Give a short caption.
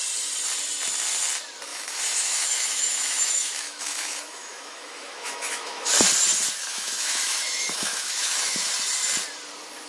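Electric arc welding on steel.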